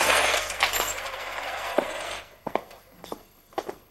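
A handful of loose coins clattering and jingling in a dense rattle for about two seconds, followed by a few scattered small clicks.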